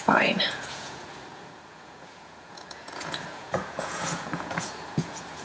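Mostly near silence, with faint scratchy rubbing and small clicks in the second half from a glue stick and construction paper being handled.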